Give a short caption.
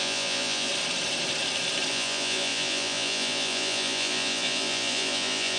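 A 1962 RCA Whirlpool LJA70 washing machine filling: water rushes steadily into the tub.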